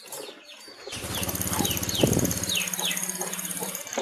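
Honda Vario 125 scooter engine starting about a second in and then running steadily, with short falling bird chirps over it; it stops abruptly at the end.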